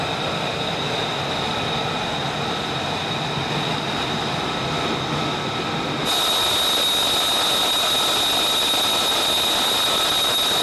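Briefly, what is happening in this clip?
Steady high-pitched turbine whine over rushing noise, the ambient running noise of aircraft or ground-support turbine machinery.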